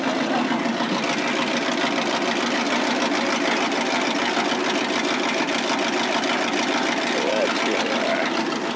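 Monster truck's engine idling steadily.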